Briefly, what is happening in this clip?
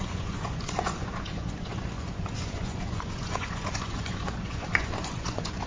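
White Swiss Shepherd puppy faintly chewing and picking at lettuce on a tiled floor, with scattered small clicks and crunches.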